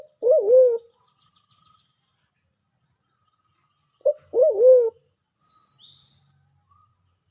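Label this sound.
dove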